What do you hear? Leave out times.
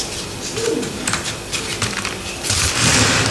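Folded paper units of a 3D origami model rustling and crinkling as fingers work them into place, with a few sharper paper crackles.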